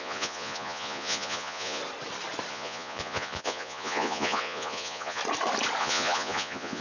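Coonhound mouthing and chewing at a dead raccoon: wet smacking and licking, with rustling in leaves and rocks underfoot. There are a couple of sharp knocks a little over two and a half seconds in.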